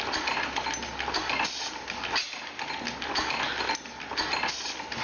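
5 HP Springfield hit-and-miss gas engine running, its valve gear and sideshaft making a fast, steady clatter, with two louder bursts about three seconds apart.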